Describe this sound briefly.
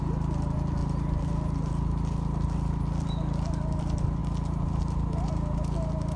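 Hooves of trotting horses clattering on an asphalt road as rekla racing carts close in.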